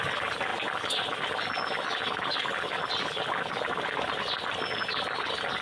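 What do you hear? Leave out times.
Coconut-milk broth with whole tilapia and vegetables boiling hard in a metal pan: a steady, dense bubbling and popping. The dish is nearly cooked.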